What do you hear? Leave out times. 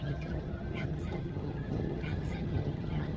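Seoul Line 2 subway train running, heard from inside the car: a steady low rumble of wheels and running gear with frequent light clicks and ticks, and a faint whine that slowly falls in pitch.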